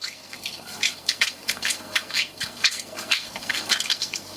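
An orange half squeezed and worked around by hand, the pulp squelching in quick irregular squishes as its juice drips into a stainless steel saucepan.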